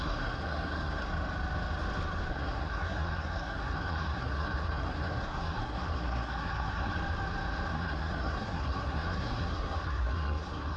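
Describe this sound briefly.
Rental go-kart engine running at racing speed, its pitch slowly rising and falling through the corners, with a steady low rumble of wind on the onboard microphone.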